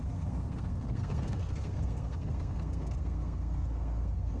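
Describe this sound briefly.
Scania OmniLink CL94UB city bus driving, heard from inside the passenger cabin: a steady diesel engine drone with road and body noise.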